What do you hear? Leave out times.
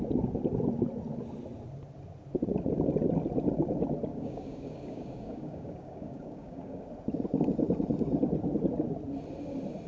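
Scuba breathing through a regulator underwater.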